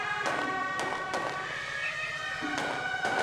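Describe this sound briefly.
Procession band playing: loud reedy wind instruments hold and change notes over one another.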